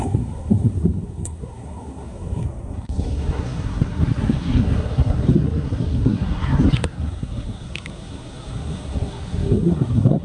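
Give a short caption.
Wind buffeting a handheld camera's microphone outdoors: an uneven low rumble that swells and drops throughout.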